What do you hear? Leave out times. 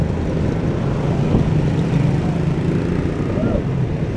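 Road traffic heard from a moving bicycle: cars and motorcycles passing close by on a busy city road.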